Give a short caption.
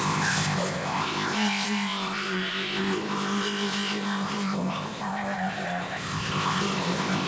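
Several two-stroke motocross bikes racing, their engines revving up and down in overlapping waves as riders brake into and accelerate out of a corner.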